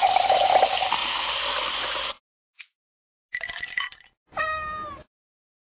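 Grape soda poured from a glass jug over ice into a glass tumbler, hissing loudly for about two seconds. A spoon clinks in the glass a little later, and a single cat meow follows near the end.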